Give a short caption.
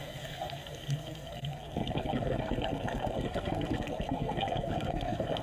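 Scuba regulator breathing underwater.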